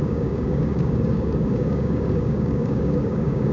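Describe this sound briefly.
Cabin noise over the wing of an Airbus A320 climbing out: its CFM56-5A3 turbofan engines and the rushing airflow make a loud, steady low rumble.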